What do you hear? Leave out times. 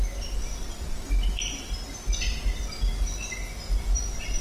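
Small birds chirping now and then in the background, over a low, uneven rumble.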